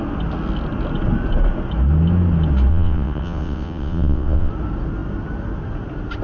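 Car engine and road rumble, with an engine sound briefly rising and falling in pitch about two seconds in.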